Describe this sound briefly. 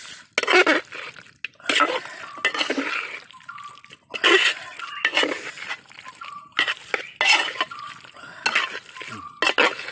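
A steel ladle scraping and clanking against a metal cooking pot while chicken roast is scooped out.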